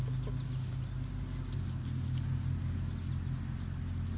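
Steady outdoor background: a continuous low mechanical hum, like a distant motor, under a constant high-pitched insect drone, with a few faint rustles.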